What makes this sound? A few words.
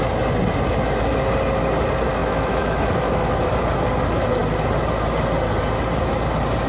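heavy equipment engine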